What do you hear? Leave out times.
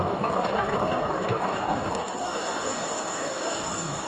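Slow breathing through a scuba regulator, about three breaths.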